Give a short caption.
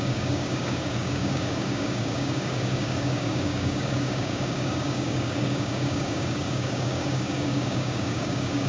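Steady mechanical hum and whirr of a running kitchen appliance, like a fan, with a low drone beneath it, plus a few faint light ticks.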